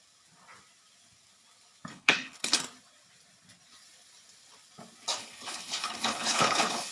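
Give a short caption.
Cooking in a kitchen pan.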